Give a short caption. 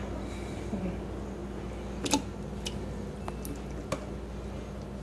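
Metal fork clicking against a plastic blender cup and an open tin can as canned pieces are scooped into the cup.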